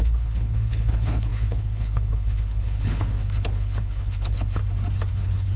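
A steady low hum runs under faint, irregular metal clicks as a 5 mm hex socket is turned by hand, threading a bolt into a battery cable adaptor.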